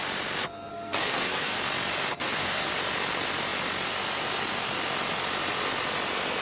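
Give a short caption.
Helicopter door gun firing in long continuous bursts, a loud dense rattle heard from inside the cabin. It breaks off in several short gaps.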